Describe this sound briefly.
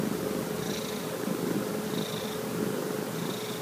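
Calico domestic cat purring softly and steadily.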